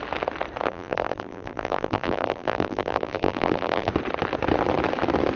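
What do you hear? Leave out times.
Fireworks crackling.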